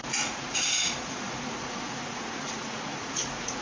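Two short clatters of a wooden spoon against the food box and plate, the first brief and the second a little longer, about a second in.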